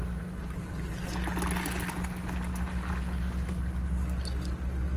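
A jar pushed down into a bucket of frothy, yeast-brewed compost tea, the liquid gurgling and sloshing into it as it fills, strongest for a couple of seconds in the middle. A steady low hum runs underneath.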